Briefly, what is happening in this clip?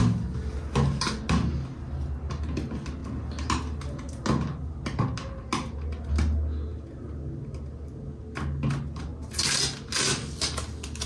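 Irregular clicks, taps and knocks of small household items being picked up, moved and set down while a bathroom cabinet area is cleared and organised.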